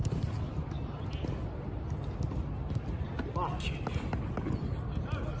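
A football being struck and caught during goalkeeper drills, heard as several sharp thuds, the loudest just after the start, with footsteps on artificial turf and wind on the microphone. A brief call from a voice comes a little after three seconds in.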